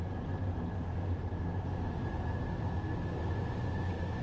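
A steady low mechanical rumble with a thin, constant high whine on top, unchanging throughout.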